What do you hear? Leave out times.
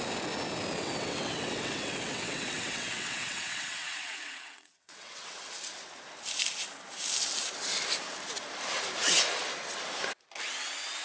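Drill press boring a large bit into a hardwood ball for a mallet head. The motor whine sags and rises in pitch as the bit loads up and eases off.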